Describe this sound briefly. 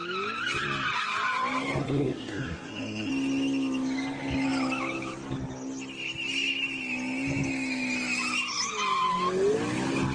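Sports car engine revving up and down hard while its rear tyres squeal and skid through donuts and drifts.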